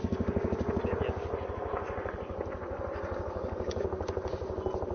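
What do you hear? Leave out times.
A steady engine sound with a fast, even low pulse, under a haze of wind-like noise.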